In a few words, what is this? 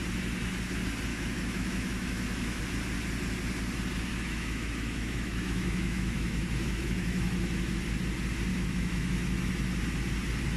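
machine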